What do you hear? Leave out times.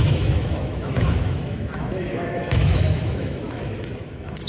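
Volleyball thudding on hands and the hardwood gym floor, each hit echoing in the large hall, with players shouting during a rally.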